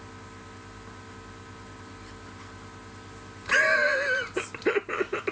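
A man bursts out laughing about three and a half seconds in: a long, high-pitched cry of laughter, then a run of quick laughing pulses. A steady low hum sits under it.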